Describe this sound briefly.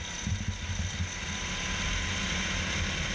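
Go-kart engine running flat out while lapping, heard from an onboard camera on the kart, over a constant rough low rumble.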